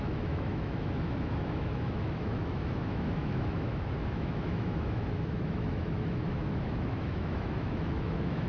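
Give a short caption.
Sea-Doo Fish Pro personal watercraft running under way: its 155 hp engine and jet drive hum steadily under wind rushing over the microphone and water hissing along the hull.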